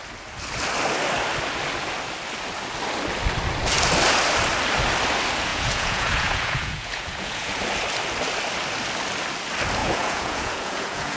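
Rushing noise of waves, swelling and ebbing about every three seconds.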